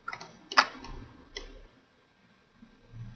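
A few faint, short clicks of a computer mouse button, the loudest about half a second in.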